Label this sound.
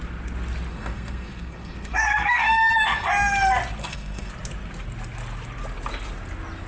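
rooster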